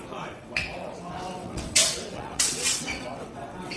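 Swords clashing in a fencing bout: a light knock, then two loud, bright clashes about half a second apart, each with a brief ringing tail.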